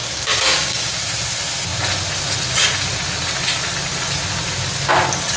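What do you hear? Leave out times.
Besan-battered okra pakoras deep-frying in hot oil in a kadhai, a steady sizzle.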